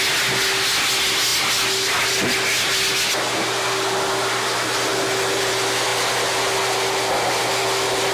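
High-velocity dog dryer running, its air blast a loud, steady rushing hiss over a steady motor hum. The hiss eases a little about three seconds in.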